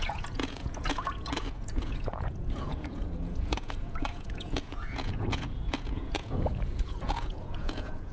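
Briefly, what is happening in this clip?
Close-miked wet mouth sounds from eating a soft, clear jelly coated in passion fruit pulp: slurping, sucking and squelching, with many quick wet clicks and smacks.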